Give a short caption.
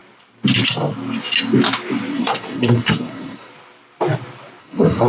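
Metal rifle parts clicking, knocking and clinking as the Marlin 60's barrel and magazine tube are handled and small parts are set down on a work table.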